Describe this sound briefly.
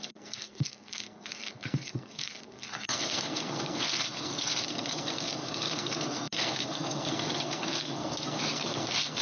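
A wooden spoon stirs a thick chili-paste seasoning in a bowl, giving soft squishy clicks.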